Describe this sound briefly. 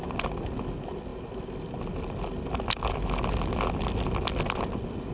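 Bicycle rolling over a rough, broken road surface: a steady rumble of tyres and wind on the camera's microphone.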